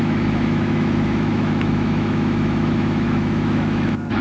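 A steady low mechanical hum made of several constant tones, broken by a brief dropout near the end.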